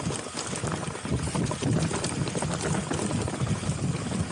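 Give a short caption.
Mountain bike rolling over a rough dirt trail: a steady tyre rumble on the ground with irregular clicks and rattles from the bike over bumps.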